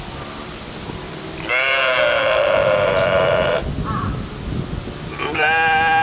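Goat bleating twice: a long bleat of about two seconds, then a shorter one near the end.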